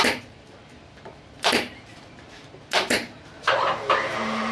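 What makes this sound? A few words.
nail gun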